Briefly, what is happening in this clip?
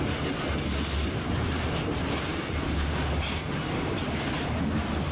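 Long freight train rolling past, its wagons' wheels clattering steadily over the rails with short bursts of high-pitched wheel squeal.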